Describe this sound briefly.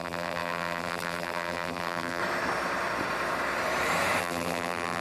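Farm tractor's diesel engine running under load as its front loader works against a wooden boat hull, over crowd chatter.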